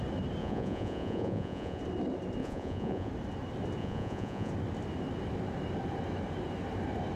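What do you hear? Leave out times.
A BART rapid-transit train running at speed, heard from inside the passenger car.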